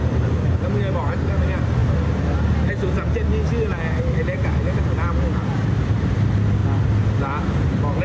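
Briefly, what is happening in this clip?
Steady roadside traffic noise, a continuous low rumble of passing vehicles, with indistinct voices talking over it.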